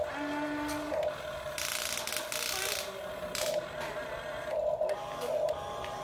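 Huina toy RC excavator's electric gear motors whining as the boom and bucket move, with a steady tone that swells louder at times. About one and a half seconds in there is a second of rushing, scraping noise as the bucket works the sand.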